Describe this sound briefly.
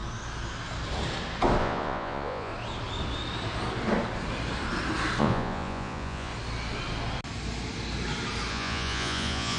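Electric RC cars running on an indoor go-kart track, their motors and tyres heard over the hall's noise.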